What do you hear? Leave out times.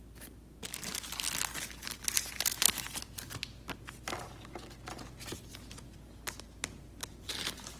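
Soft, intermittent crinkling and rustling of thin plastic card sleeves as Pokémon trading cards are slid into them, with small clicks of cards being handled.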